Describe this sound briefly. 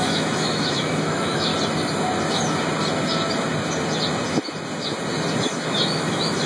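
Small birds chirping over and over, short high chirps and quick whistles over a steady background hiss.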